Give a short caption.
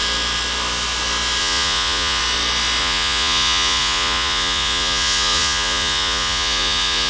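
Bench grinder running, with a steel bar pressed against its abrasive wheel: a steady motor hum under a loud, high grinding hiss.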